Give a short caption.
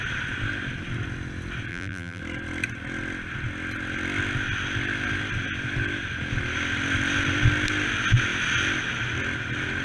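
Dirt bike engine running under throttle, its pitch rising and falling as it is revved on and off, with clattering and a few sharp knocks from the bike over rough ground.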